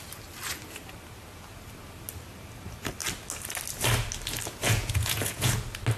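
Thick clay-mixed slime being folded and pressed by hand, crackling and popping. Mostly quiet at first, then a run of loud squishy pops from about two and a half seconds in.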